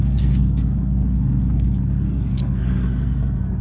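A steady low mechanical hum, like a running engine, with a few faint clicks or rustles over it.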